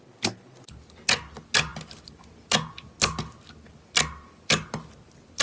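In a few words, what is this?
slime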